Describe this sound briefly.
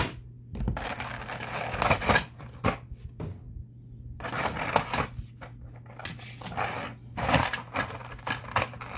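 Clear plastic packaging trays of a die-cast model airliner being handled: irregular crinkling and scraping in bursts.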